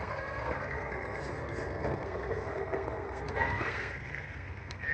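Redcat Gen 8 RC rock crawler's electric motor and gears whining as it climbs over loose gravel, the pitch bending with the throttle and rising sharply a little past halfway, with small crunches and ticks from the tyres and stones.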